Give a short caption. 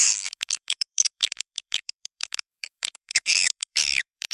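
Swiftlet lure call: a recording of many swiftlets chirping and twittering in a dense, high-pitched chatter with rapid clicking, mixed from the sounds of swiftlets at roost.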